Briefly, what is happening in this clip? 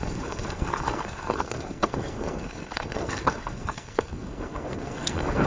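Mountain bike riding fast down a dirt trail: tyres running over the ground and the bike rattling, with many sharp knocks and clicks over bumps, and wind rushing over the microphone.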